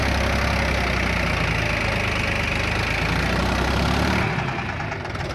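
Mahindra 275 DI XP Plus tractor's three-cylinder diesel engine running under load as it pulls a heavily loaded trolley through soft ground, rear tyres dug in. The sound drops and thins about three-quarters of the way through.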